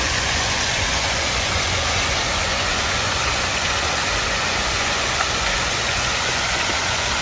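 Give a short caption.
Outdoor pond fountains: several water jets falling back into the pool with a steady, unbroken splashing rush.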